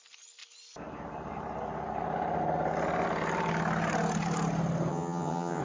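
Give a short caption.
A thin, filtered-sounding stretch with a faint steady hum.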